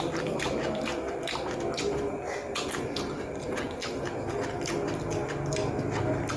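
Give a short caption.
Close-up chewing of a mouthful of raw cucumber.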